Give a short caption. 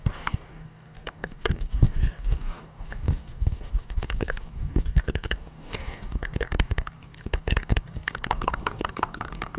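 Close-miked ASMR hand sounds and mouth sounds: dense, quick clicks, crackles and rustles right at a condenser microphone.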